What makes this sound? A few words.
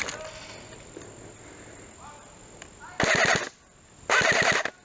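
airsoft gun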